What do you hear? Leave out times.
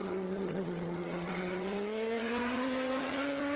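A racing car's engine revving hard, its pitch climbing and dropping again several times as the car accelerates and lifts off through the course.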